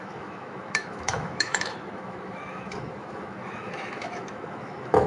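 Steel spoon clinking against glass as soaked almond gum is spooned from a glass bowl into drinking glasses: a few sharp clinks in the first two seconds, then a duller knock near the end.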